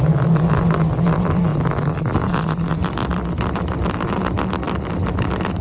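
Spool of string spinning fast on a metal rod, a steady whir with rapid rattling clicks, as a shop vac at the far end sucks the string and a plastic bag through underground conduit.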